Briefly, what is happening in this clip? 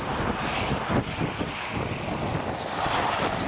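Ford truck ploughing through floodwater at speed, throwing up a big splash.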